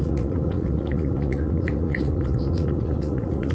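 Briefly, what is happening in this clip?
Cat eating dry kibble from a bowl: scattered soft crunches and clicks of chewing at an irregular pace, over a steady low hum.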